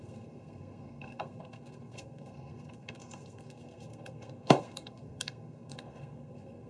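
Light plastic clicks and taps as DJI Air 2S flight batteries are handled on the charging hub, with one sharp snap about four and a half seconds in as a battery is pushed home in the hub. A faint steady hum runs underneath.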